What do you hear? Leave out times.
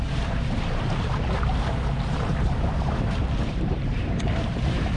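Sport-fishing boat's engine running steadily under water rushing and splashing along the hull, with wind buffeting the microphone.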